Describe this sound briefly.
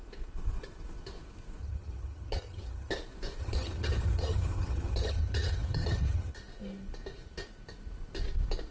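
Metal wok spatula tapping and scraping against a steel wok as minced garlic is stir-fried in oil.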